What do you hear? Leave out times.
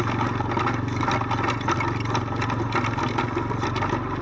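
ATV engine running steadily at low speed down a rocky trail, with frequent short knocks and clatter as the machine rolls over loose rocks.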